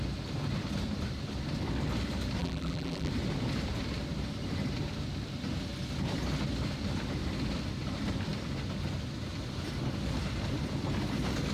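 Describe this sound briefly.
Car driving on a wet, unpaved dirt road, heard from inside the cabin: a steady low rumble of tyres and engine with many small knocks from the rough surface.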